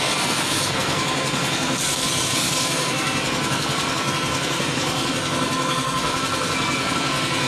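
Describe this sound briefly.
Roof sheet roll forming machine and its automatic stacker running: a steady machine hum broken by several sharp clanks and bangs.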